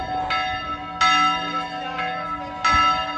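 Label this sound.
church bell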